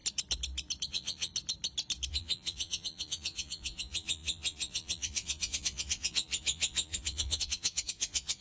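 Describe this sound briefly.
Lovebird 'ngekek': a long, unbroken, rapid high-pitched chattering trill. Low rumbles come and go underneath.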